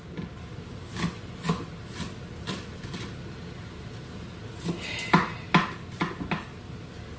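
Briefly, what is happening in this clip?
Onions being chopped with a knife on a chopping board.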